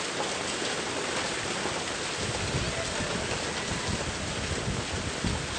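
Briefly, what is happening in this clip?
Heavy monsoon downpour, rain pouring steadily onto wet paving and parked cars and motorcycles.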